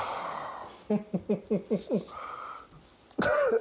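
A man laughing: a breathy, wheezing burst, then a quick run of about six falling "ha" pulses, and a loud sighing exhale near the end.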